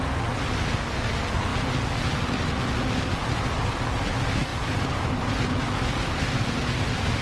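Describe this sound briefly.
A 3DR Solo quadcopter's motors and propellers humming steadily in flight, heard from its onboard camera with heavy wind rumble on the microphone.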